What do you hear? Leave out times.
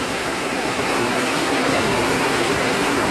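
Steady rush of river water pouring over rocks in small cascades.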